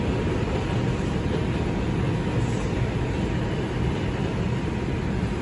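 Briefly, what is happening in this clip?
Inside an R142 subway car running at speed: a steady, even rumble of wheels on rail and the car's running gear.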